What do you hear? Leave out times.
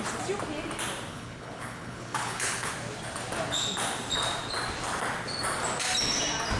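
Table tennis balls clicking sharply against bats, tables and floor at irregular moments, with voices in the background.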